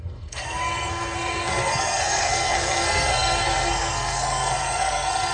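Handheld electric chain sharpener spinning up about half a second in, then running steadily with a high whine as its grinding stone sharpens the cutters of a saw chain.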